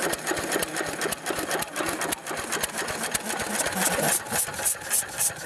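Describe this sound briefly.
Antique hopper-cooled single-cylinder stationary engine with twin flywheels running with a fast, even beat, running well.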